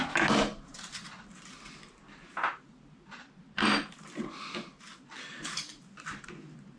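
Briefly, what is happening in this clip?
Hot melt glue gun and foam board pieces handled on a worktable.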